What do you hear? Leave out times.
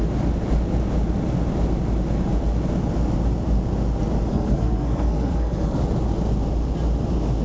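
Steady cabin noise inside a Boeing 737-300 on its approach: the drone of the CFM56-3 engines and the rush of airflow past the fuselage, even and unchanging.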